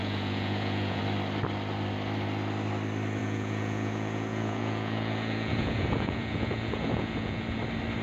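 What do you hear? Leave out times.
Vehicle engine running at a steady pitch while driving along a dirt road.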